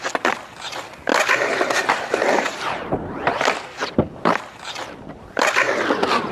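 Skateboard in a concrete bowl: urethane wheels rolling and scraping over concrete, with a series of sharp clacks as the board's tail, nose and trucks hit the coping and land back in. The sound cuts off shortly before the end.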